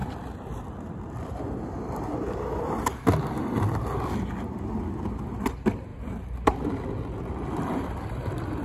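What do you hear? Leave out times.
Skateboard wheels rolling over asphalt and concrete, broken several times by sharp clacks of the board popping and landing.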